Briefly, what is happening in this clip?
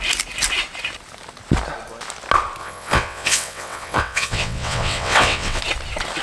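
Wood being chopped: about six sharp, irregularly spaced knocks.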